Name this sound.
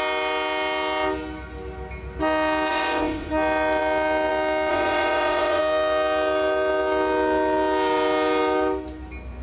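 train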